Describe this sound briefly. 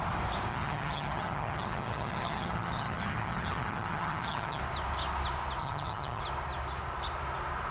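Outdoor ambience: many small birds chirping with short, high notes over a steady rushing background and a low rumble.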